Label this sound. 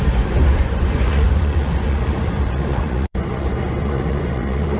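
level crossing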